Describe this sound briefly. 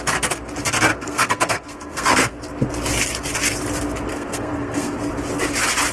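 Hands pulling the adhesive LED backlight strips off an LED TV's sheet-metal back chassis.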